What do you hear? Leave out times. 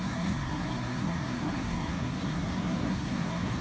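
Small wood chipper-shredder's engine running at a steady speed, with scattered sharp cracks and ticks as dry grass stalks and twigs are fed into the hopper and shredded.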